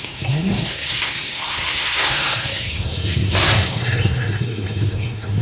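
Steady high insect drone in a rural garden, with scattered short bird-like chirps, and two brushy scraping swells, about two and three and a half seconds in, from hands and tools working loose soil.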